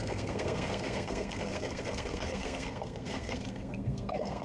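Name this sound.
pouring water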